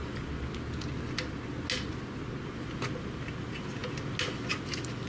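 Scattered light clicks and taps of small plastic wire connectors being handled and plugged into a Samsung ML-1210 laser printer's board, a few sharp ticks at irregular intervals over a low steady hum.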